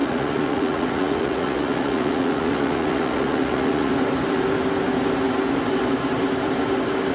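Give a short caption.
Loud, steady mechanical hum with a low two-note drone, from a motor or fan running close by.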